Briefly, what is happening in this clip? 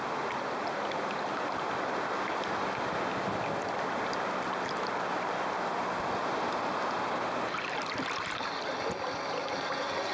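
Water rushing and splashing along the hull of a radio-controlled sailing yacht, heard from a camera on its deck, with scattered small splashes and ticks.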